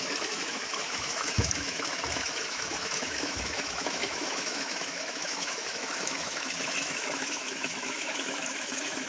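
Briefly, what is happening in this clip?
Water gushing from a plastic pipe into a plastic bucket and overflowing onto wet concrete: a steady splashing rush. A few dull low bumps sound now and then.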